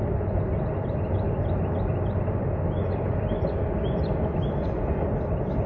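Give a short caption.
Distant double-stack intermodal freight train rolling across a high railroad bridge: a steady rumble of wheels and cars.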